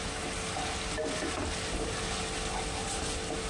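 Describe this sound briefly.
Finely chopped onions sizzling steadily in hot oil in a kadai, stirred with a wooden spatula that scrapes against the pan a few times.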